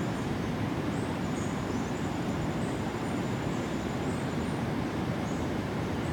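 Tropical coastal forest ambience: a steady low rush, with a thin, high, continuous insect trill and short high chirps recurring about once a second.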